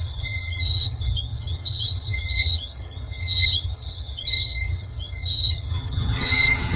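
Night ambience: a steady high insect trill with short high chirps repeating about twice a second over a low rumble. About five and a half seconds in, a louder low whoosh swells up and then fades.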